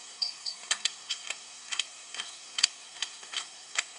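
Sun Joe manual hydraulic log splitter being pumped by its long handle, the ram pressing into a green log: a string of irregular sharp clicks, about two or three a second.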